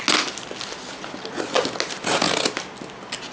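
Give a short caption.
A cardboard shipping box and the plastic packing-slip pouch taped to it being handled.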